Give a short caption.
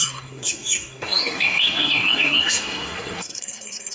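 Small songbirds chirping and singing: many short high chirps and trills.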